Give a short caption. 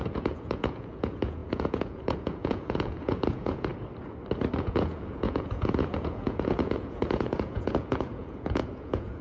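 Fireworks display going off.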